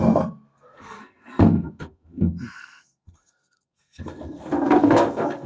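Knocks, thunks and scraping as the sheet-metal fuel tank of a 1971 Chevy Vega is worked loose and handled, with a sharp knock about one and a half seconds in, a longer rough scraping stretch in the second half, and another knock near the end.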